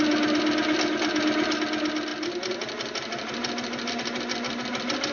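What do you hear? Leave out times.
Handi Quilter Sweet Sixteen sit-down longarm quilting machine stitching continuously: rapid needle strokes over a steady motor hum.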